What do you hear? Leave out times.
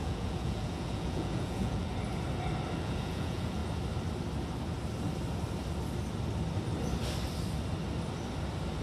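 Shin-Keisei 8900 series electric train's Mitsubishi GTO VVVF inverter drive and traction motors, heard from inside the passenger car: a whine that climbs slowly and steadily in pitch as the train gathers speed, over the rumble of wheels on rail.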